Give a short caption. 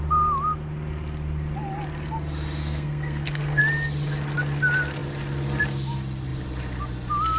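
Short, wavering whistled notes come and go over a low drone that rises and falls.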